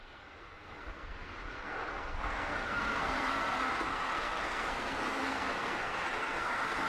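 Keihan 13000 series electric commuter train passing close by, its running noise growing about one and a half seconds in and staying loud, with a steady high whine over the rumble.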